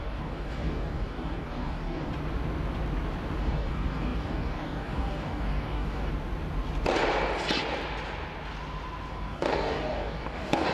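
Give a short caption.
Tennis rally: racket strikes on the ball echoing around the indoor hall.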